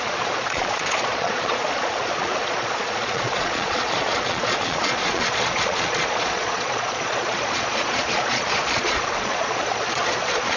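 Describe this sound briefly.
A steady rushing hiss like flowing water, with a few light clicks.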